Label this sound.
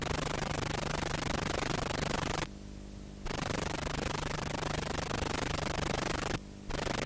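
static noise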